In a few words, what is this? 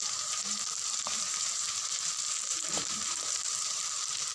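frying food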